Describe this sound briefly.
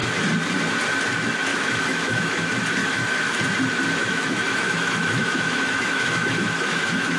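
1986 Spirit 20 hp outboard, a rebadged Suzuki two-stroke, running steadily with a held whine over the engine note.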